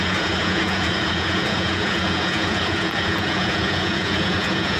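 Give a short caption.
CNC lathe dry-turning a metal shaft held between chuck and tailstock, a rough CNMG insert cutting with the coolant off. The spindle runs and the tool cuts with a steady, unchanging machining noise and a constant hum underneath.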